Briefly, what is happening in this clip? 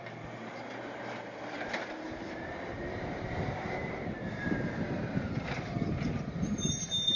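Peterbilt 320 automated side-loader garbage truck at work: its engine running while the hydraulic arm whines, lifting and emptying a wheeled trash cart, with sharp knocks and bangs of the cart against the hopper. A heavier rumble builds late on.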